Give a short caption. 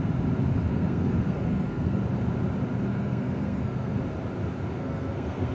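A car driving along a road, heard from inside the cabin: a steady low hum of engine and tyres.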